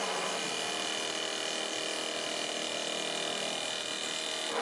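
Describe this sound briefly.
Automatic CNC wood lathe cutting a spinning wooden blank: a steady, loud machining noise of the cutter in the wood.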